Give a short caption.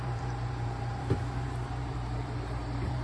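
Steady low mechanical hum of a running household cooling appliance.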